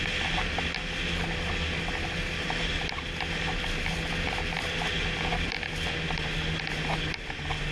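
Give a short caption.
Snowmobile running at a steady trail speed, heard from the sled itself: a steady engine drone under a hiss of rushing noise, with frequent irregular sharp clicks and rattles.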